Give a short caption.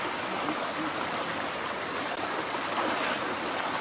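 Shallow stream water rushing steadily over rocks, with three short dips in the sound where the shots change.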